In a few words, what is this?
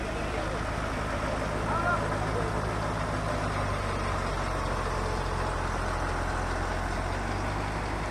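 diesel engine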